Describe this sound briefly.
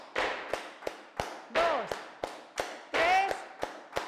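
Flamenco palmas.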